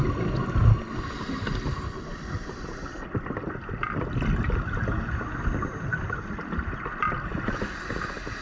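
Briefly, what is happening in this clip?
Scuba diver breathing through a regulator underwater.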